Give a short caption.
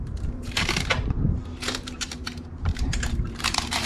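Irregular clicking, crackling and crinkling handling noises over a steady low hum.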